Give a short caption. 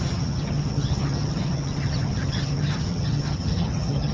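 Steady chorus of crickets, two unbroken high-pitched trills, over a low wind-like rumble.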